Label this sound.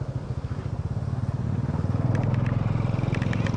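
engine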